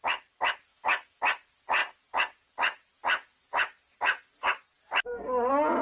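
Meerkat giving a rapid series of about a dozen short, evenly spaced chirping calls, roughly two and a half a second. Near the end the calls stop and a louder, rougher, continuous sound takes over.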